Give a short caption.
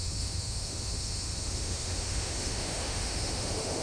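Wind buffeting the microphone outdoors: a steady low rumble under an even hiss, with no distinct events.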